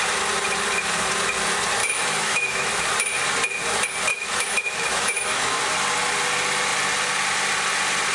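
GM 3.8 V6 engine running and being revved, with a metallic knocking rattle like something pumping or banging inside the engine. The knocks cluster around the rev. The noise comes from a failed harmonic balancer: the rubber bond between its hub and outer ring has broken, so the outer ring knocks about on the crankshaft nose.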